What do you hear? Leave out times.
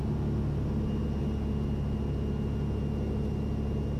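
Single-engine Mooney's piston engine and propeller droning steadily inside the cockpit, holding a constant power setting in the traffic pattern.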